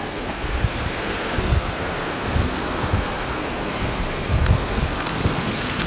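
Drifting river ice floes and slush ice rubbing and grinding against one another, a steady hissing rustle with a few small crackles near the end. Wind buffets the microphone in low, irregular gusts.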